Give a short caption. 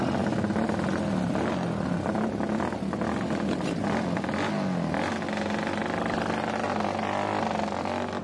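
Modified motorcycle engine, loud.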